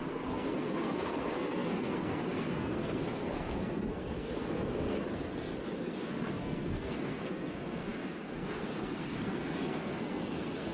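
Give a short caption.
Sea waves washing and splashing close by, with wind rumbling on the microphone.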